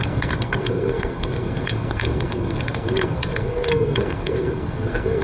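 Sparse, light clicks and small ticks of a hand working a refitted camshaft position sensor and its small retaining bolt on the engine block. Quiet overall.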